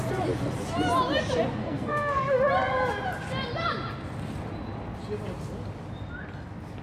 Koloniestraße, Berlin, Deutschland - Koloniestraße, Berlin - children in front of Frisbee (youth center), whining dog
Koloniestraße, Berlin - children in front of Frisbee (youth center), whining dog. In front of the Frisbee e.V. youth center, a group of teenagers equipped with brooms is told to sweep the leaves from the sidewalk. Some of them throw pebbles instead.
[I used the Hi-MD-recorder Sony MZ-NH900 with external microphone Beyerdynamic MCE 82]
Koloniestraße, Berlin - Kinder vor dem Jugendzentrum Frisbee e.V., jaulender Hund. Vor dem Jugendzentrum ist eine Gruppe von Jugendlichen mit Besen ausgerüstet, um den Gehsteig zu fegen. Statt dessen werfen einige von ihnen lieber mit kleinen Steinen aufeinander.
[Aufgenommen mit Hi-MD-recorder Sony MZ-NH900 und externem Mikrophon Beyerdynamic MCE 82]